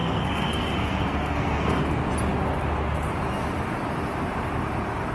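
Outdoor road-traffic noise: a steady low rumble of vehicles that eases off about three seconds in, with a few faint clicks.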